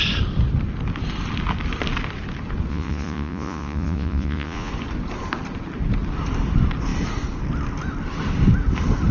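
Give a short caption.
Wind buffeting the microphone in uneven gusts.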